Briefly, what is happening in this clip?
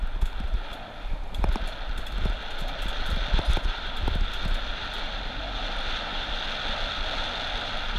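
Mountain bike riding a bumpy dirt singletrack, heard through a handlebar-mounted camera: continuous wind buffeting on the microphone, with the bike and camera mount rattling and knocking over roots and bumps.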